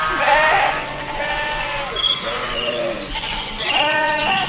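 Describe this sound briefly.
A herd of goats and sheep bleating, many wavering calls overlapping one another without pause.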